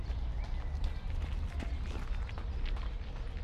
Sommerbad Kreuzberg, Berlin, Germany - walk
slow walk on sandy pathway, bikers, joggers, walkers, talkers, blackbirds ...